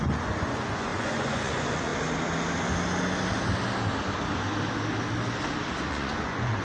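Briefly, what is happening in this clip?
Distant road traffic: a steady hiss of tyres on wet roads with a low hum of engines.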